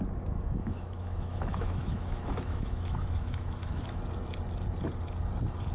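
Wind buffeting the microphone in a steady low rumble, with scattered small knocks and water splashes against a kayak hull.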